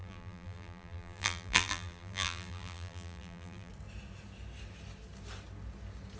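Desktop stapler pressed down on the edge of a paper cone, snapping shut with a few sharp clicks close together about one and a half seconds in as staples are driven through the paper.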